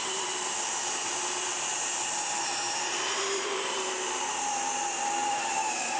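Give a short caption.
Festool Kapex KS 120 EB sliding miter saw running and cutting through a cedar board: a steady loud motor whine over the hiss of the blade in the wood.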